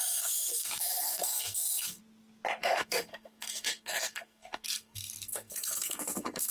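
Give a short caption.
Small hard parts and tools being handled: a long string of separate clicks and knocks.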